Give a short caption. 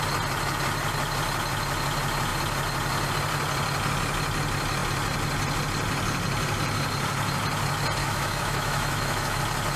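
International DT466 inline-six diesel of a 2006 International 4400 truck idling steadily.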